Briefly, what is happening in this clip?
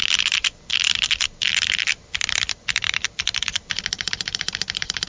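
Steady fast typing on a QWERTYKEYS QK100 mechanical keyboard built with WS Black switches on a carbon fiber plate, non-flex PCB and no foam: a dense run of clacky keystrokes.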